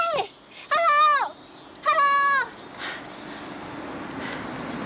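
A woman's voice calling out three times in long, drawn-out shouts that rise, hold and fall, hailing a passing vehicle. About two and a half seconds in, the noise of a van approaching swells gradually louder.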